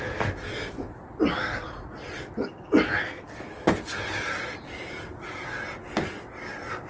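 A man breathing hard and panting from exertion during burpees. A few sharp knocks sound as the movement lands.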